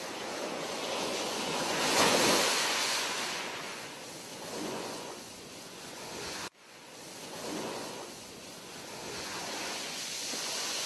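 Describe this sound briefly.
Ocean surf: waves breaking and washing back, swelling and fading several times.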